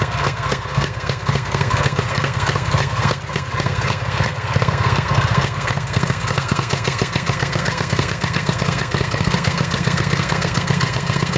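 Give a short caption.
1934 Villiers WX11 (WBH) 343cc two-stroke stationary engine running with a rapid, even beat. It is still running cold, with the mixture not yet leaned off.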